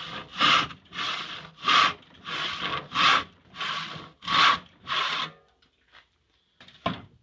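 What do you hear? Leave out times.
Freshly sharpened Disston hand saw cutting a board clamped in a vise. A few light scratches start the kerf.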